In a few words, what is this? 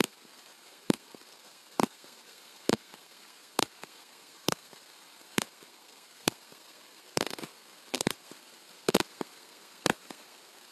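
audio crackle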